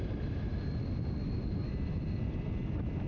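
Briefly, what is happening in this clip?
Honda CRF250 Rally's single-cylinder four-stroke engine running steadily under way, with wind rush over the bike.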